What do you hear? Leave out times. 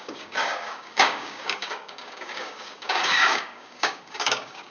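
A wire coat hanger scraping, rubbing and knocking against the top edge of a wooden garage door and the 1x4 board screwed along it, worked in from outside in an attempt to hook the opener's emergency release.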